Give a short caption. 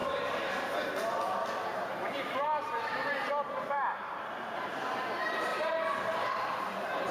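Overlapping, indistinct voices of spectators and coaches calling out, echoing in a large gymnasium.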